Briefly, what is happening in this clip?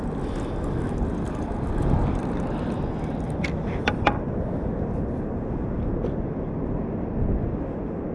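Steady low outdoor rumble of wind and surf.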